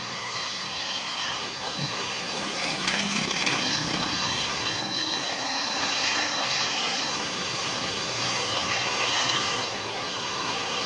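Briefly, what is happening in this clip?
Jet engine noise from an All Nippon Airways Boeing 787-8's Rolls-Royce Trent 1000 engines on the airfield: a steady rushing noise with faint high whine tones, swelling louder several times.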